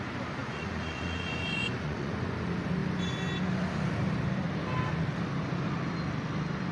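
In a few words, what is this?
tractor engine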